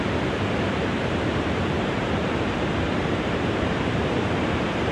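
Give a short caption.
Wind blowing through trees: a steady, even hiss that holds the same level throughout, without distinct gusts.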